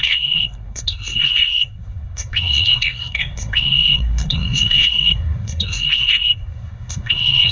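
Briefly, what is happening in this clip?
Prenjak merah calling: sharp, high, piercing notes repeated over and over in quick runs.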